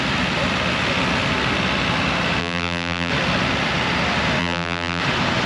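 Vintage tractors running as they pull a trailed forage harvester, which is chopping grass and blowing it into a trailer: a steady, loud mechanical din.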